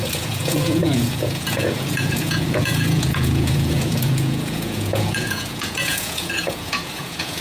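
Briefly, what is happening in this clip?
Slotted wooden spatula stirring and tossing garlic fried rice in a hot frying pan, with irregular scrapes and taps against the pan over a steady sizzle of frying, as oyster sauce is mixed through.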